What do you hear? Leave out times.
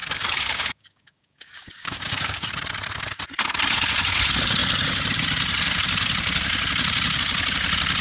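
Chubby Puppies Dalmatian toy's small battery motor and plastic gears whirring with a fast, steady clatter as it waddles along.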